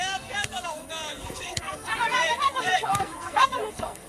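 Several spectators' voices talking and calling out over one another, with a background of crowd chatter.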